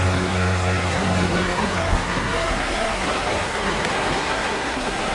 Olsztyn, Łyna, Most Św. Barbary - Lyna river